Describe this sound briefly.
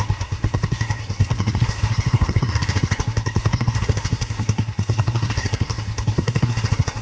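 Old Royal Enfield Bullet single-cylinder four-stroke engine running on its stand.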